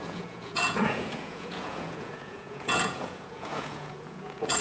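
Homemade steel bending brake folding a 1.2 mm steel sheet: sharp metallic clanks with a short ring. There is a close pair about a second in, another near three seconds, and one near the end.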